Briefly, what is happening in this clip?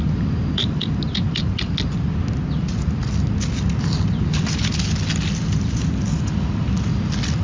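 Dry fallen leaves and twigs crackling and rustling as a stick is poked and dragged through them.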